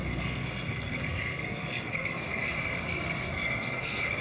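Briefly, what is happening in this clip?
Steady chorus of insects shrilling, over the low, steady rumble of a loaded truck's engine moving away down a dirt road.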